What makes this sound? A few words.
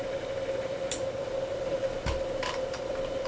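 mouse click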